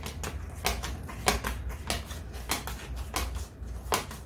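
A deck of tarot cards being shuffled by hand, the cards giving soft, irregular clicks and flicks about four times a second.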